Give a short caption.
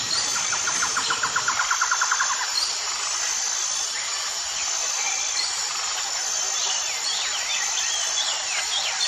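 Nature ambience of insects and birds.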